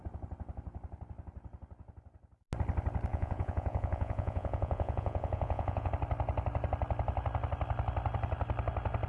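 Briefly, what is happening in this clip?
Steady mechanical droning with a fast pulse, like an aircraft rotor.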